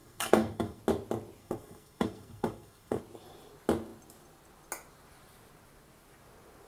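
A steel spoon knocking and scraping against a stainless-steel bowl while stirring thick batter. The sharp knocks come about twice a second for about four seconds, with one last knock a second later.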